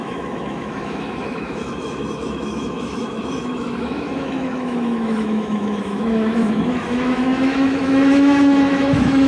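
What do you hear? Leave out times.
Radio-controlled hydraulic excavator's electric hydraulic pump whining steadily as the boom and bucket dig.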